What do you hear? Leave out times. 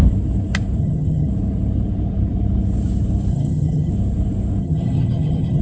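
Steady low rumble of a car's engine idling, heard inside the cabin.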